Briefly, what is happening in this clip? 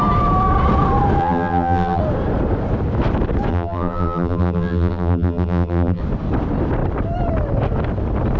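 Roller coaster ride in motion on an Intamin hydraulic launch coaster: loud, steady wind noise on the microphone over the train's running. Riders let out long screams again and again.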